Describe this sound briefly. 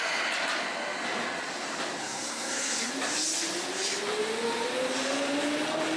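Seibu New 2000 series electric train pulling away.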